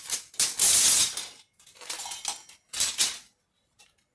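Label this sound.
tape measure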